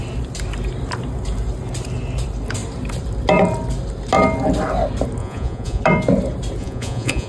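Wooden spoon stirring bite-size chicken pieces through sweet chili sauce in a nonstick skillet: soft wet squishing, with four sharp knocks of the spoon against the pan, the last three around the middle.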